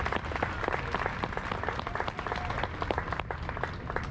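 Crowd applauding: a dense patter of hand claps that thins out near the end.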